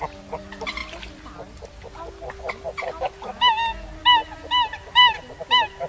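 Eurasian coots calling: faint calls and clicks at first, then a run of about six loud, short, sharp calls, roughly two a second, each with a slight downward bend in pitch. These are flock calls of the coot.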